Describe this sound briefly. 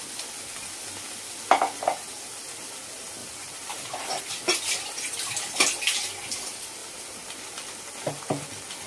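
A steel spoon knocking and scraping in an iron kadhai as ground masala paste is stirred and fried in oil.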